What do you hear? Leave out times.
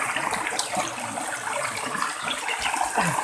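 Shallow river water running and trickling over rocks, a steady rushing, with scattered light knocks and splashes from people wading barefoot among the stones.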